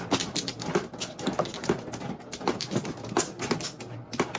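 Plastic mahjong tiles clicking and clacking as players draw, discard and arrange them on the table: sharp, irregular clicks, several a second.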